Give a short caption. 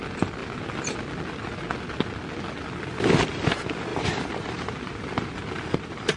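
Heavy rain drumming steadily on the tent fabric, with scattered sharp clicks and knocks as a small gas canister stove and a metal cooking pot are handled.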